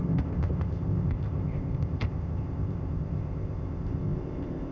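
Car driving on the road, heard from inside the cabin: a steady low engine and road rumble, with a few faint clicks.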